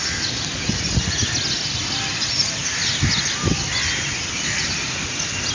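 Birds calling and chirping in short scattered notes, with a few low muffled thumps about one second and three to four seconds in.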